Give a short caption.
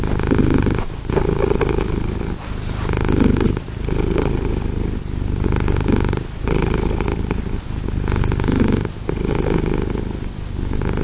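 Domestic cat purring steadily.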